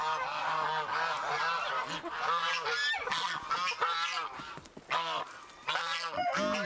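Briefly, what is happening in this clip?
A flock of white domestic geese honking, many calls overlapping with hardly a break.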